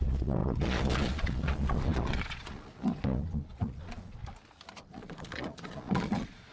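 Gear being rummaged through in a pickup truck bed: ropes, plastic bottles and tools rustling and knocking irregularly, with low handling rumble on the body-worn microphone.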